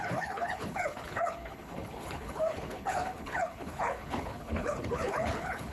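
Working sheepdog barking in short, repeated barks, about one or two a second, as it pushes a tightly packed mob of sheep in a shearing-shed pen.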